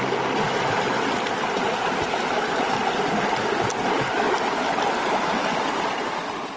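Shallow, clear river running over rocks: a steady rush of flowing water that fades out near the end.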